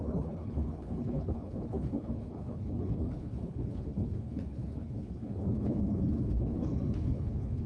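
Thunder rumbling over steady rainfall; the rumble swells at the start and again about six seconds in.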